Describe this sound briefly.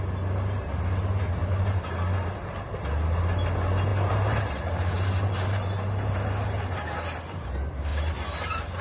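Komatsu D68E crawler bulldozer working.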